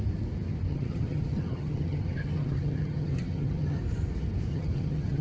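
Steady low rumble of an Airbus A320 heard from inside the cabin on short final approach: engine and airflow noise.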